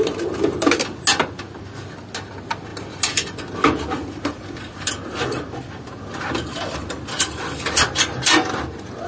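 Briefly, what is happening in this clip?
Scattered clicks, taps and rustling of hands working inside a steel computer case, handling plastic cables and a zip tie, with a few sharper clicks clustered now and then.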